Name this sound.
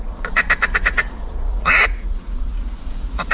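duck call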